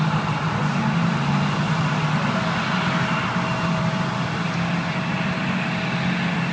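Steady low engine hum with a faint higher whine over it, easing off slightly over the seconds.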